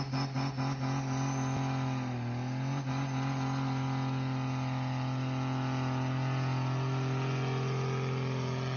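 Diesel engine of a modified four-wheel-drive pulling tractor working under full load while it drags the weight sled. It pulses about four times a second at first, then settles into a loud, steady, high-revving drone.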